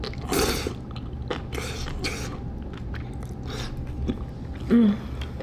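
A person eating saucy spicy noodles close to the microphone: a few short slurps and chewing, with small clicks. A brief voiced sound like a hum comes about four and a half seconds in.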